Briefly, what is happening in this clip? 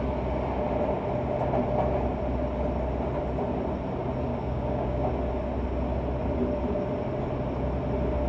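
Running sound of a Yokohama Municipal Subway 3000A train with Mitsubishi GTO-VVVF traction: a steady rumble of wheels on rail under a steady hum.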